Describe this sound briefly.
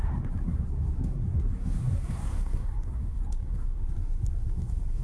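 Steady low rumble of engine and road noise inside a moving car, with a few louder swells as other vehicles pass and occasional brief clicks.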